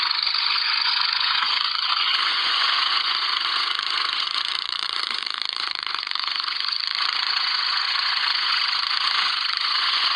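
A small engine running steadily, heard as a thin, tinny noise with no low end.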